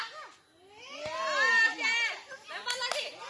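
Young children's high-pitched voices calling out, the words not made out.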